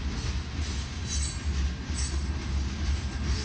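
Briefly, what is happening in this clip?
Empty covered hopper cars of a freight train rolling slowly past on a curve: a steady low rumble of wheels on rail, with short high-pitched wheel squeals coming and going several times.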